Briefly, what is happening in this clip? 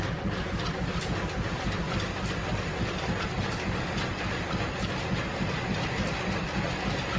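Flat-belt-driven 1925 American 18-inch lathe and its overhead line shaft running with a steady rhythmic clatter.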